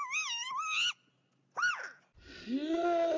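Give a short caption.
Wavering, yelping vocal calls.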